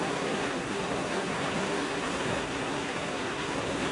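Steady rushing of water, an even roar with no breaks.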